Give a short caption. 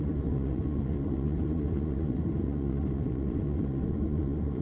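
The Boeing 767-300ER's two General Electric CF6 turbofans at takeoff thrust during the takeoff roll, heard inside the cabin behind the wing: a loud, steady, deep noise that holds level throughout.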